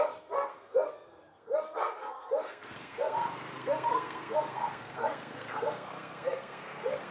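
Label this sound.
dog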